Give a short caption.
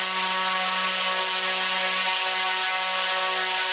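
T-Motor U13 100kV brushless motor turning a 29-inch three-blade carbon propeller at full throttle: a loud, steady drone with many overtones, holding its pitch throughout.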